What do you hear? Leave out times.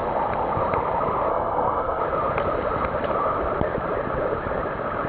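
Steady aquarium water hiss with scattered sharp clicks.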